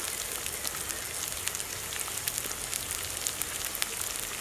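Curry gravy simmering over a wood fire: a steady sizzling hiss with many small scattered pops and crackles.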